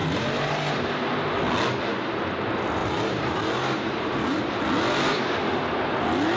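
Dragon monster truck's supercharged V8 engine revving hard, the pitch rising and falling several times as the throttle is worked during wheelies.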